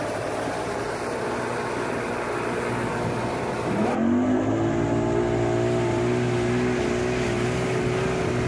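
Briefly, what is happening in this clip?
Mercury 200 hp outboard motor running at planing speed while towing a water-skier, over the rush of water and wind.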